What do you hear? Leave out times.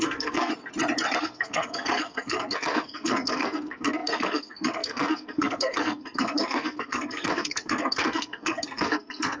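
Strapping clip (buckle) making machine running, feeding metal strip through its rollers and stamping and forming clips with a steady, fast, even clatter of metal strokes.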